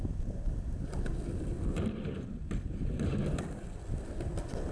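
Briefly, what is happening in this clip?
Skateboard wheels rolling on concrete with a steady low rumble, broken by sharp clacks throughout.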